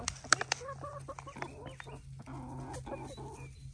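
A flock of hens clucking softly and intermittently while foraging, with a few sharp clicks near the start, the loudest about half a second in.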